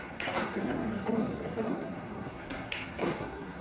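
Pool hall room noise with a few sharp clacks and faint background voices.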